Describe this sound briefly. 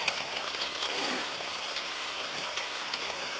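Steady rush of falling water from a small waterfall.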